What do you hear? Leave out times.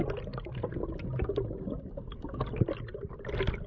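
Underwater sound at an action camera during a spearfishing dive: muffled, continuous rushing and gurgling of water, broken by irregular knocks and thuds.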